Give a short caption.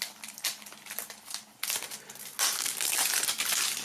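Plastic shrink-wrap film being slit and peeled off a CD jewel case. Scattered crackles and clicks come first.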